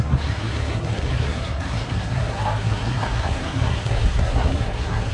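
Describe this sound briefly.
Outdoor ambience.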